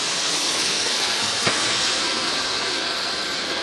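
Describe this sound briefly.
CO2 laser marking machine running as it engraves a logo into acrylic.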